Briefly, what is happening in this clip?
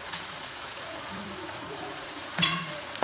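Food deep-frying in a wok of hot oil: a steady crackling sizzle with scattered small pops.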